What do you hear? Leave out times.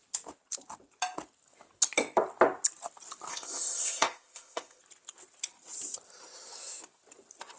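Utensils clicking and scraping against a metal mixing bowl as bibimbap is stirred and eaten, with chewing and mouth noises in between. The clicks are short and irregular, many of them.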